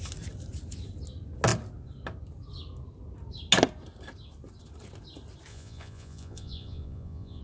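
Two sharp plastic clicks about two seconds apart, with a few fainter ticks, over near silence: the clips of a wire guide on a Ford F-150's battery distribution block being popped loose with a clip remover.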